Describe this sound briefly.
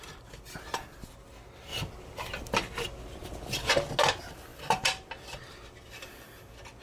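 Metal front fender of a Honda CL350 knocking and scraping against the fork legs as it is worked into place between them.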